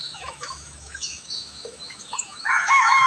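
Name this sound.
rooster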